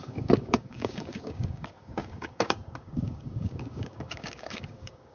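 Handling noise as a glue tube and small tools are picked up and moved about on a wooden bench: irregular clicks, taps and rustling.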